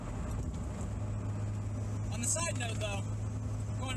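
Toyota MR2 being driven, heard from inside the cabin: its engine and road noise make a steady low drone.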